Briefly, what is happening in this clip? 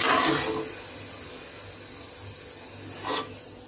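Lentil vadas frying in hot oil in a steel kadai, a faint steady sizzle.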